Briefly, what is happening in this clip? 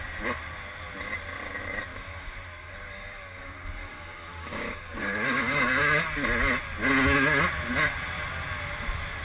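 Yamaha YZ125 two-stroke single-cylinder dirt-bike engine under hard riding, revving up in repeated bursts of throttle. Its pitch climbs and drops with each gear change.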